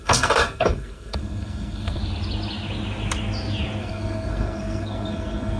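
Window blind being slid open with a short rattle in the first second, then faint birds chirping outside.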